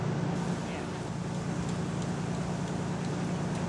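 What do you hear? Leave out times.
A fishing boat's engine running with a steady low drone.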